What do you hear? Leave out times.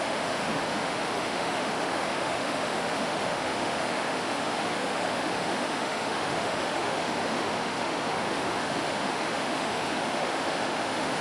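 Floodwater rushing steadily through a breach in a washed-out road crossing, white water pouring over the broken edge of the roadway.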